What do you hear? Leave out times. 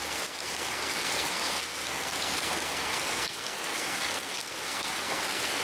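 Steady rain falling, a dense even patter of drops.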